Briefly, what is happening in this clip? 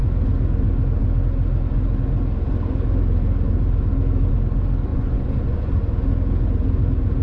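Fishing boat's engine running steadily, a low drone under a hiss of sea and wind.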